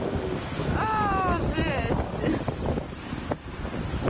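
Heavy surf breaking on rocks, with strong wind buffeting the microphone. A brief high call falls in pitch about a second in, and another shorter one follows.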